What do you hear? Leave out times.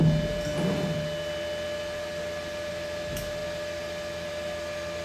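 A sharp metallic clink.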